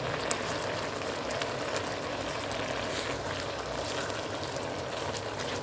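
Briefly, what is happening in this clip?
Young coconut strands simmering in sugar syrup in a nonstick pan over low heat: a steady, soft bubbling, with a few faint clicks as a silicone spatula stirs them.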